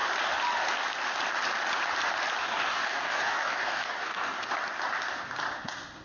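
Audience applauding: a dense patter of many hands clapping that starts just after the beginning and dies away near the end.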